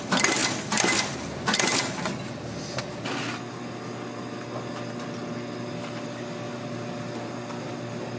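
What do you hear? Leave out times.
Industrial sewing machine stitching a leather boot upper in stop-start runs.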